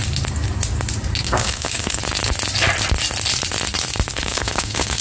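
Mustard seeds and urad dal frying in hot oil for a tempering: a steady sizzle with many sharp, irregular pops and crackles.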